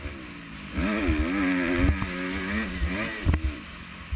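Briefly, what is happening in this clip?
A 2014 Kawasaki KX250F's single-cylinder four-stroke engine is revved up and let fall off again and again as the bike accelerates, shifts and backs off around a dirt motocross track.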